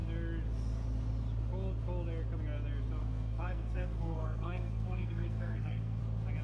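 Trailer refrigeration (reefer) unit running cranked up, a steady low hum heard inside the trailer, running to freeze out wax moth in stored brood comb.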